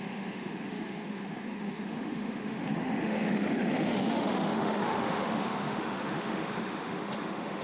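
A road vehicle passing by: a rush of noise that swells, is loudest about four and a half seconds in, and fades away.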